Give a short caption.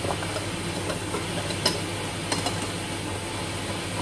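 Wire whisk beating crepe batter in a glass bowl: soft wet stirring with a handful of sharp clinks as the whisk strikes the bowl, over a steady low hum.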